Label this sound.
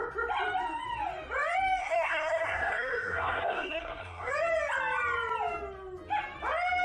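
dog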